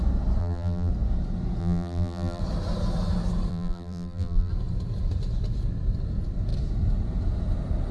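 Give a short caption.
Loud low rumble of a moving car heard from inside the cabin on a phone microphone.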